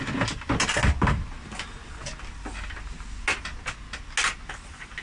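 Plastic casing of a portable radio cassette player being handled and tipped up on a bench: a cluster of knocks about half a second in, then a few single sharp clicks.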